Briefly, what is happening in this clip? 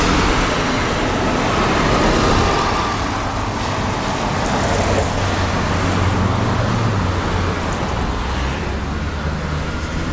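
Road traffic: several vehicles, among them a minibus, driving past one after another, the engine hum and tyre noise swelling and fading with each pass.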